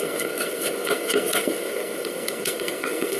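Small screwdriver working the screws of a Lomo LC-A camera's bottom cover: a few scattered light metallic clicks and ticks as the tip seats and turns.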